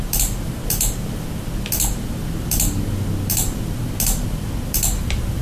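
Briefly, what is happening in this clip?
Computer clicking.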